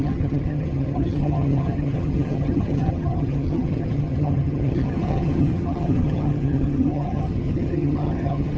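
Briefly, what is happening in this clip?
Car cabin road noise while driving on a highway.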